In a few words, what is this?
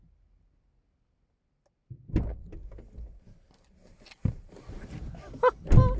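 wheelbarrow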